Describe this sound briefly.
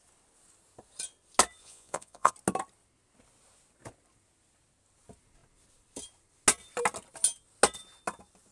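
Firewood being split into kindling with a hatchet on a chopping block.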